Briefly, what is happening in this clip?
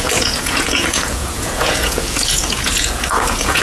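Close-miked eating of braised kimchi and pork back ribs: wet chewing and smacking, with chopsticks clicking against the metal pan and dishes now and then.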